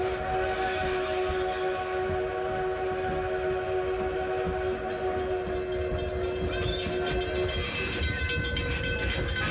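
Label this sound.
steam whistle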